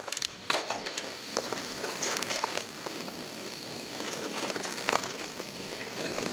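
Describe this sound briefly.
Mountain bike descending dry dirt singletrack: a steady noise of tyres running over the dirt, broken by frequent sharp rattles and knocks as the bike hits bumps.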